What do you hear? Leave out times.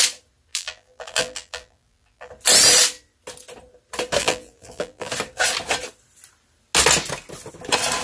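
Cordless drill/driver backing screws out of a steel computer case in a series of short runs, with clanks and rattles from the sheet-metal drive cage being handled in between.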